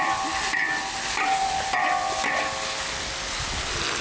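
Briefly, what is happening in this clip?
Metal spatula scraping and knocking against a large iron wok as beef is stir-fried in its sauce.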